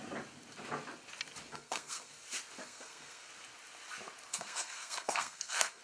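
Scattered light knocks and clicks, irregularly spaced, from someone moving about and handling objects.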